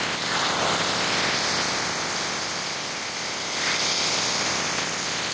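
Steady hiss of water rushing along the hull of a sailing yacht moving under sail, swelling briefly about half a second in and again about three and a half seconds in.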